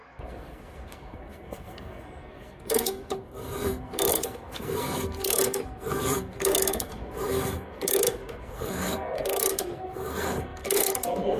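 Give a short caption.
Workshop tool work.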